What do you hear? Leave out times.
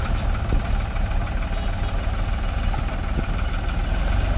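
New Holland 3600-2 tractor's three-cylinder diesel engine running hard under heavy load, hauling a fully loaded trolley through deep mud.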